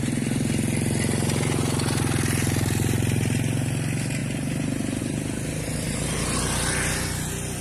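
A motor vehicle's engine droning past, growing louder to a peak about two seconds in and then slowly fading.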